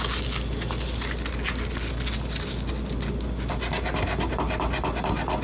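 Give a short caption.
Sandpaper scrubbing back and forth on the steel slide of a Taurus 709 Slim pistol, in quick scratchy strokes, stripping off the black finish to bare metal.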